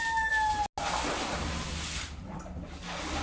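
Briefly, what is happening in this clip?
A rooster crowing.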